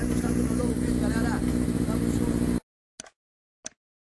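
Yamaha XJ6's inline-four engine idling steadily through a straight-through sport exhaust, with a man talking over it. The engine sound cuts off suddenly near the end and is followed by two short clicks.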